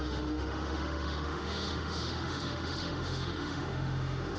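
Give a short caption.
Tractor diesel engine running at a steady speed out of sight, its low hum slowly fading. A bird chirps over it in a quick, steady series of short calls.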